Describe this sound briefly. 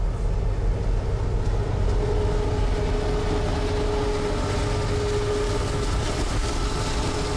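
Steady loud rumble of a CSX freight train led by an SD70 diesel locomotive passing close by, with a mid-pitched hum that comes and goes over the first two-thirds.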